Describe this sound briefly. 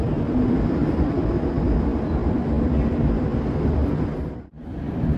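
Steady low rumble of a U-Bahn train in an underground station.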